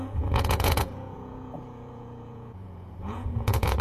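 BMW exhaust popping and crackling on the overrun: twice, a short rise in engine note is followed by a rapid burst of cracks, about three seconds apart, over a steady engine drone.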